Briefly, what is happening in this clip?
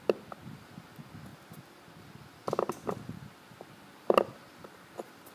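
Seal-carving knife cutting into a Helan stone seal.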